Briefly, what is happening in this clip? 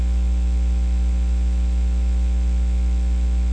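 Steady electrical hum with a constant background hiss, unchanging throughout: the idle line noise of a live radio broadcast feed with no programme audio on it.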